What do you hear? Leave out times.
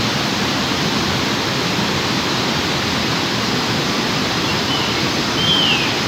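Steady rush of a forest river, with a few short, falling bird chirps now and then.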